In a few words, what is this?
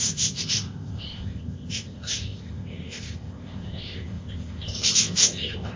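budgie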